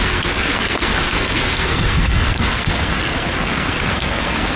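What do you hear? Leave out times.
Steady hiss of rain with scattered sharp ticks of drops, heard while cycling along a wet path, over a low rumble from the ride.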